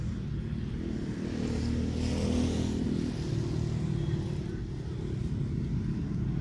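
Motorbikes running past on a road, a steady engine rumble that swells to its loudest about two and a half seconds in and then eases.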